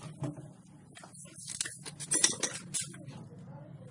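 A scattered series of light clicks and clinks, loudest in a short cluster a little past halfway that includes a brief run of very rapid ticking, over a faint steady low hum.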